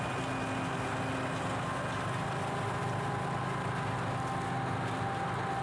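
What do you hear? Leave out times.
Rotary railway snow blower (RhB Xrotmt 95403) at work clearing the track, its machinery running as a loud, steady mechanical noise while it throws snow.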